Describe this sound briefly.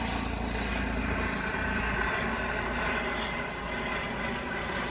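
Eurocopter EC135 trauma helicopter flying overhead, a steady rotor and turbine drone whose pitch slowly bends as it circles.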